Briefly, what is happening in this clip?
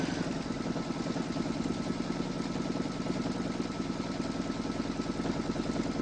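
Computerised embroidery machine stitching a placement outline through the hooped fabric, batting and stabilizer, the needle going at a fast, even rhythm.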